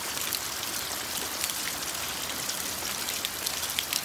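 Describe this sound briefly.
Steady rain, a constant hiss with many small drip ticks, with rainwater running down a cup-style rain chain and splashing into a basin below.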